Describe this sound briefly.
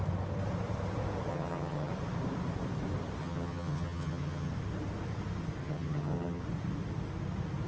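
Tow truck engine running steadily with a low rumble.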